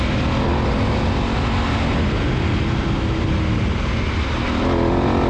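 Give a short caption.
KTM 1090 Adventure's V-twin engine accelerating hard through the gears.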